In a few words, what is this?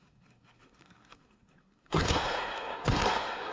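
shotgun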